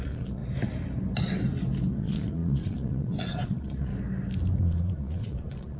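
Stirring and mashing soaked breakfast biscuits with water and powdered milk in a bowl: soft squishy stirring, with four sharp clinks of the utensil against the dish spread through it.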